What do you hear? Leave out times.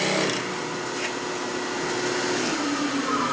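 Carbide-tipped cutter shearing into spinning ash on a wood lathe.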